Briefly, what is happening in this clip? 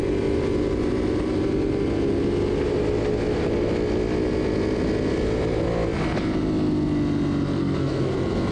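Ducati Monster motorcycle's L-twin engine running under way.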